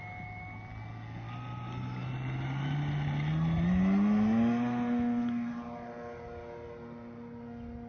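Funtana 125 RC aerobatic plane's motor and propeller throttling up for takeoff: the pitch climbs steadily for a few seconds, then holds steady as the plane lifts off and climbs away, the sound easing off near the end.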